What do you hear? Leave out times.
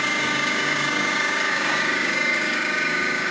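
Electric motor and hydraulic pump of a semi-manual concrete block and paving block press running with a steady whine.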